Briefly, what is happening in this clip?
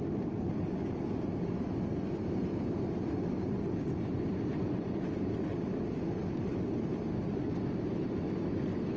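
Steady cabin noise of a twin-engine Airbus A330 in its climb after takeoff, heard from inside the cabin: the engines and the rush of air past the fuselage make an even, deep rumble that does not change.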